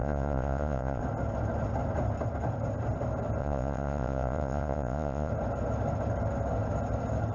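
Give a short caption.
B-Modified dirt-track race car's engine running loudly and steadily, heard from inside the cockpit as the car drives around the track.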